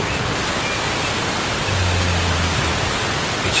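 Steady hiss of outdoor background noise, with a man's low closed-mouth hum ("mmm") in the middle.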